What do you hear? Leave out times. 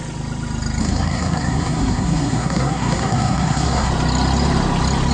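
Kubota compact tractor's diesel engine running steadily under varying load.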